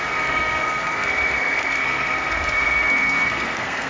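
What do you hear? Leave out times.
Model trains running on the layout: the steady clatter of small wheels rolling over the track.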